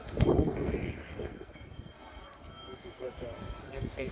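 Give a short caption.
Outdoor background of a waiting crowd talking at a distance, with wind on the microphone and the faint sound of a distant steam locomotive approaching slowly.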